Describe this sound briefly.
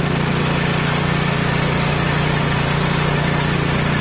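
MTD Powermore 270-XU single-cylinder engine of a Troy-Bilt Storm 2420 snowblower running at a steady, unchanging speed with no surging. Its cleaned and rebuilt carburetor has cured the surging.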